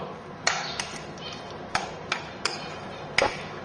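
A spoon knocking and scraping against a glass mixing bowl while stirring a thick mash, giving about eight sharp, irregular clinks.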